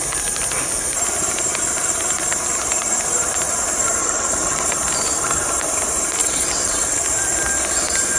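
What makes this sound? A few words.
insects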